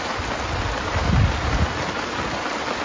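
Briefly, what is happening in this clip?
Lamb chops sizzling over a hot charcoal grill, fat spitting and flaring on the coals.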